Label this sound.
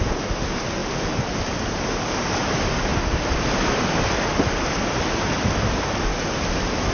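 whitewater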